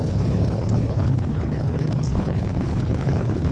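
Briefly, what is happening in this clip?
Motorcycle engine running at road speed, with wind noise on the microphone.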